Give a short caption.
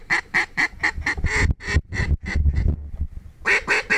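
Mallard duck calls blown by hunters working incoming ducks.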